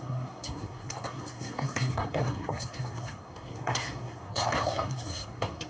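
A wooden spoon stirring chunks of raw mutton with yogurt and spices in a metal degchi, with irregular knocks and scrapes against the pot; the loudest knocks come a little after three and a half and four and a half seconds in.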